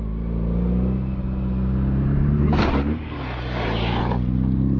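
Kawasaki Ninja ZX-6R 636 inline-four sportbike engine running at fairly steady revs, rising slightly in the first second. Two short bursts of noise cut in, one about halfway through and one near the end.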